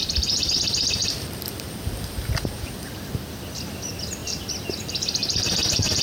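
A small bird singing a fast, high trill of rapidly repeated notes, faint, twice: once at the start and again near the end, with a few scattered chirps in between.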